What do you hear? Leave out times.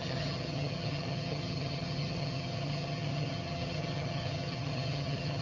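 Steady low mechanical hum with several faint steady tones above it, the constant background drone of a large store's building machinery.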